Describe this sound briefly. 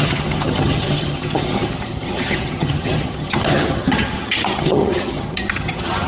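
Hands working lacing rope against a vinyl catamaran trampoline and its aluminium bar: rustling, rubbing and scraping.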